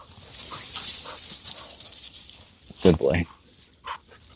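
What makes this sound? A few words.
dog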